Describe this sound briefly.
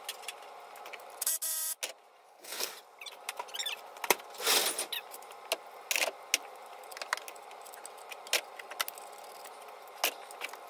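Hand tools working on the cylinder head of a 2012 Chevrolet Malibu's Ecotec four-cylinder engine during head removal, heard as a time lapse: many quick metallic clicks and clanks over a steady hum.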